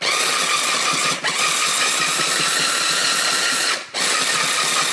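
Hand blender motor driving its mini-chopper attachment in short pulses, chopping butter into flour for shortcrust pastry. There is a steady whine as it runs: one long pulse of almost four seconds, a brief stop, then a shorter pulse near the end.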